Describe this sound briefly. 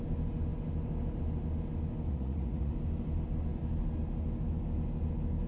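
Excavator's diesel engine running steadily, a low rumble with a constant hum, heard from inside the cab.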